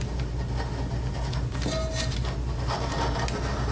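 Single-edge razor blade in a tumbler edging tool faintly scraping through fabric as the cup is pressed against it and turned, with light scratchy clicks and a brief squeak about two seconds in, over a steady low hum.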